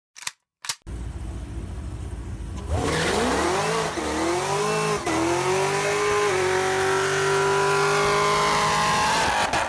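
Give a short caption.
Car engine revving hard during a burnout, with the rear tyres spinning.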